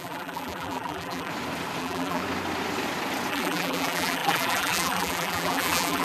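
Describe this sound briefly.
Garbage truck's engine running as it drives slowly up and past, growing steadily louder as it approaches.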